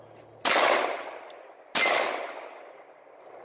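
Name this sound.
handgun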